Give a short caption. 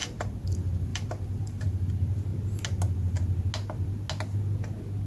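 Buttons on a Noyafa NF-858C cable tester being pressed one after another while paging through its continuity-mode menu, about fifteen irregular sharp clicks. A low steady hum runs underneath.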